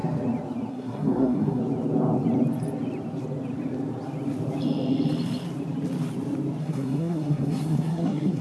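Outdoor background: a steady low hum, with a brief high bird call about four and a half seconds in.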